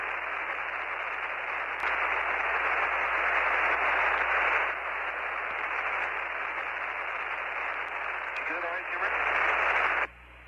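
Steady radio-channel static hiss, narrow and telephone-like, from the Apollo mission's air-to-ground audio, with a faint voice briefly surfacing near the end. It cuts off suddenly shortly before the end.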